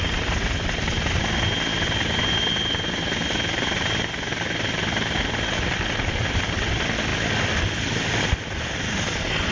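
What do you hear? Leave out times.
Coast guard rescue helicopter hovering directly overhead: steady, dense rotor and turbine noise with a high whine, heard from beneath it in the rotor downwash.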